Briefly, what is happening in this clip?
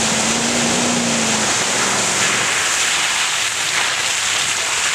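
Ford F-150 pickup engine revving.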